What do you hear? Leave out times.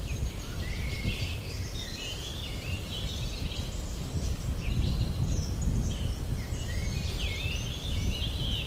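Background birdsong: many short chirps and twittering phrases from small birds, overlapping throughout, over a steady low rumble of outdoor noise.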